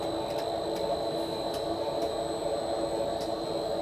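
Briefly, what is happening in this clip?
Biodegradable cast-film extrusion line running: a steady mechanical hum of motors and drives with a constant high-pitched whine and scattered light clicks.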